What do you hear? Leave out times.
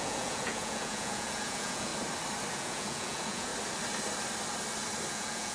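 LMS Stanier Black Five steam locomotive giving off a steady hiss of steam.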